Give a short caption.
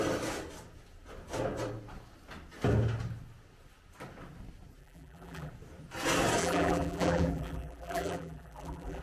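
Timber formwork being pried off a concrete slab with a long steel bar during un-shuttering: irregular wooden knocks, creaks and scrapes.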